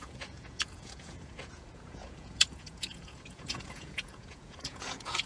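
A person chewing food close to the microphone: soft, irregular mouth clicks and smacks, with one sharper click about two and a half seconds in.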